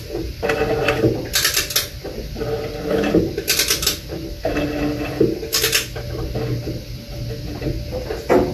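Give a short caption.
Crankshaft of a Butler Performance 467 Pontiac engine being turned over slowly by hand, spark plugs out, with a ratcheting wrench.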